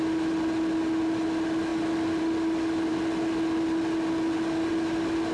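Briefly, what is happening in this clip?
Apple Mac Pro's internal cooling fans running at high speed, heard from inside the case: a loud, steady rush of air with a strong whine, pitched like an airplane getting ready to take off.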